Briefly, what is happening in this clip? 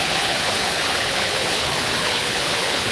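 Steady rain hiss with distant Federal Signal 2001-series tornado sirens holding a faint steady tone.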